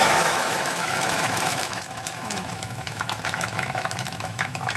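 Dried glass noodles (bean-thread vermicelli) frying in a pot of hot oil. A loud sizzle as they hit the oil and puff up fades over a couple of seconds into scattered crackling and popping.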